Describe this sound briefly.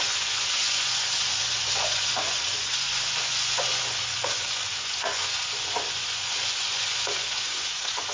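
Raw boneless chicken pieces sizzling hard in hot oil and fried onions in a non-stick frying pan.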